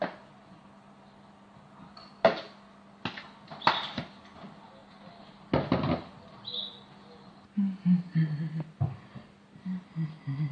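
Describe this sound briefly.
Kitchen handling sounds: scattered taps, knocks and short scrapes as a bowl of risen yeast dough is scraped out onto a floured board and the dough is handled.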